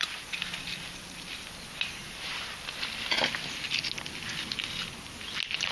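Loose stones and gravel being disturbed: scattered sharp clicks and short scrapes, the loudest click about five and a half seconds in.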